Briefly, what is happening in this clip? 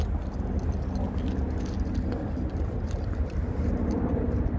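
Outdoor walking ambience: a low rumble of wind on the microphone with scattered light clicks.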